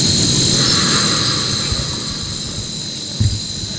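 Night insects chirring steadily at a high pitch over a low rumbling noise, with a soft knock near the end.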